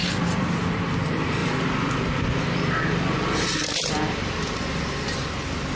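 Dried red chillies scraped with a steel knife into a dry steel kadai, a brief rustling scrape about three and a half seconds in.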